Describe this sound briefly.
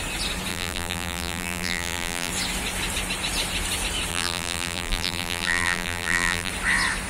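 Small birds chirping on and off over a steady low hum and background noise.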